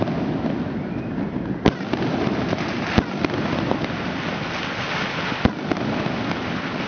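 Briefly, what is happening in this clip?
Fireworks and firecrackers going off.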